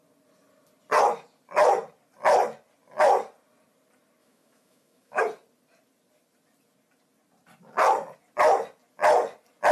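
Pit bull–type dog barking: four barks in quick succession, a single bark about two seconds later, then a steady run of six more.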